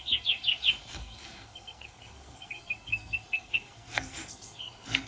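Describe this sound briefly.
Birds chirping in repeated quick runs of short, high, sweeping notes, with scattered sharp clicks and knocks in between.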